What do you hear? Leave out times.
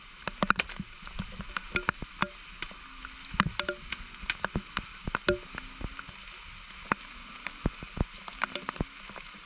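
Wet night ambience: many irregular sharp taps and clicks over a steady high hiss.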